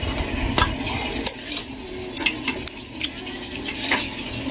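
A ladle scraping and knocking in a metal pot as chicken curry gravy is scooped out, with irregular clinks of utensils against steel plates.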